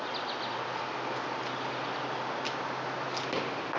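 Power drill's cord being handled and unwound, with two sharp clicks near the end, over a quiet steady hiss. A few faint bird chirps are heard about half a second in.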